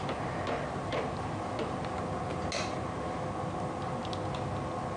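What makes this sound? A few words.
kitchen utensils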